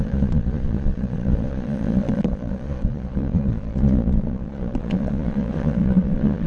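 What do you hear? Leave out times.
Wind rushing over the microphone of a bicycle-mounted camera moving at race speed in a pack of riders: a steady low rumble that rises and falls slightly.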